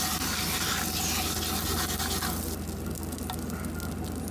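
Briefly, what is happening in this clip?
Butter sizzling and scraping as a stick of it is rubbed across a hot frying pan, over a steady low hum.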